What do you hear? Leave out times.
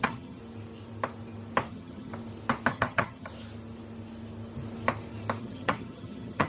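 Chef's knife chopping through firm produce onto a plastic cutting board, the blade striking in quick runs of three to five knocks with short pauses between. A steady low hum runs underneath.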